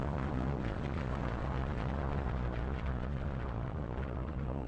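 Steady, loud wind buffeting on the microphone of a camera mounted on a minivan at highway speed, mixed with tyre noise from the road.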